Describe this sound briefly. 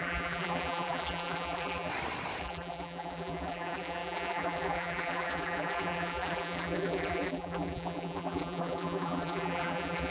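Small waves washing onto a sandy beach, with wind rumbling on the microphone.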